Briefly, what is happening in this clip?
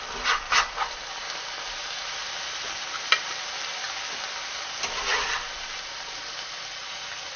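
Halibut and tomato stew sizzling steadily in a cast-iron skillet. A spatula scrapes and knocks against the pan a few times as food is lifted out onto a plate.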